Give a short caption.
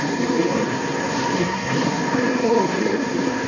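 CNC router running under test.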